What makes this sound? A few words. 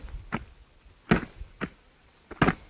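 knocking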